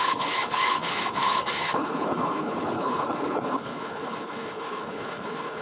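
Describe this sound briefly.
Laser engraver at work.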